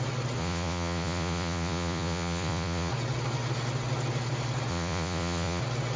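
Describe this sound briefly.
Logan lathe running steadily under a milling cut, its spindle-driven cutter taking a flat off a workpiece in the milling attachment as the cross feed is cranked by hand. A steady low hum with an even cutting hiss over it; the cut sets up some vibration.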